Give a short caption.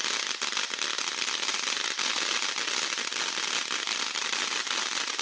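Ground fountain firework hissing.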